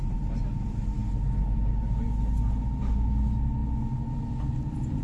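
Low, steady rumble inside the passenger cabin of a Whoosh high-speed train, with a faint steady hum over it and a single click at the start.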